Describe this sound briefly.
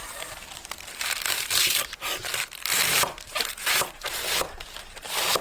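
Knife shredding a head of cabbage on a wooden cutting board.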